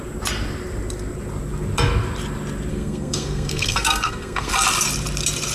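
Light clinking and clattering of hard objects: a sharp click about half a second in, another at two seconds, then a busier run of small clinks and rattles in the second half.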